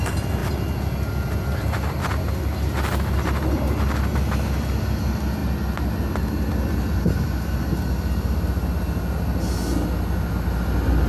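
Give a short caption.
Train rolling by on the rails: a steady low rumble with scattered clicks and knocks.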